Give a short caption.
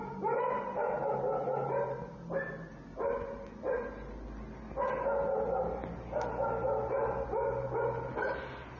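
A dog barking in quick runs of short barks over a steady low hum.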